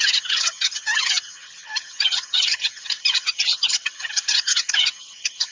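Scraping and scrubbing on the shotgun's metal parts as they are cleaned: quick, irregular, scratchy strokes, with a short pause about one and a half seconds in.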